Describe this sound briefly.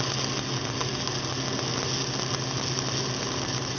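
Shielded metal arc (stick) welding with a 3/32-inch 7018 electrode: the arc gives a steady crackling sizzle with fine pops as a hot pass is run along a beveled plate groove.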